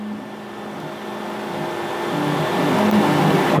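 Steady background hum of a motor or machine with several even tones, growing gradually louder.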